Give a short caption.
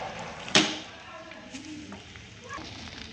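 Eggs frying in hot oil in a pan, a steady sizzle.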